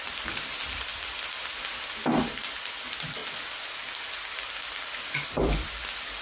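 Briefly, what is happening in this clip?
Noodles sizzling quietly in a hot wok as they are stir-fried with chopsticks, with a faint steady crackle.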